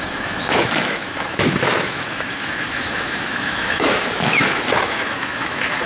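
Distant Boeing 777 jet engines at takeoff power, a steady roar with a faint whine, broken by sharp bangs in two groups: three from about half a second in, and three more around three and a half to four and a half seconds in.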